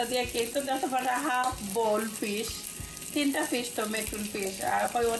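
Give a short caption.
Metal spoon scraping flaked mackerel and chopped coriander out of a ceramic bowl into a plastic mixing bowl, in repeated scraping strokes with squeaky, pitched scrapes.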